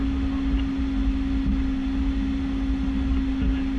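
Piper Cheyenne II's twin Pratt & Whitney PT6A turboprops running at low taxi power, heard inside the cockpit: a steady propeller hum at one constant pitch over a low rumble.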